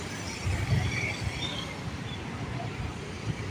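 Street ambience: a low rumble of road traffic, with two dull thumps, about half a second in and just before the end.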